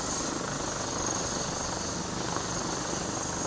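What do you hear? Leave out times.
Airbus H145 helicopter running on the pad with its rotor turning: a steady high turbine whine over the even rush of the rotor and engines.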